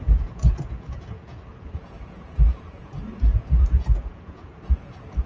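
Typing on a computer keyboard: irregular keystrokes in short runs with brief pauses between them.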